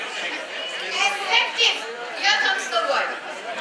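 Speech only: a woman lecturing into a microphone, heard over the hall's sound system.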